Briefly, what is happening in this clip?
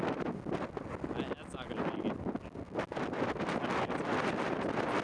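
Heavy wind buffeting the microphone.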